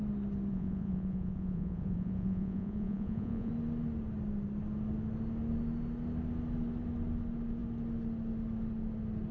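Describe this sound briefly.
Nissan Diesel UA city bus on the move, its diesel engine and driveline giving a steady drone.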